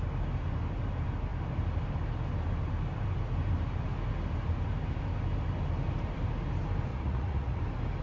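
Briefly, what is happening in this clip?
Steady low rumble of road and engine noise from a car driving along a highway, heard from inside the moving vehicle.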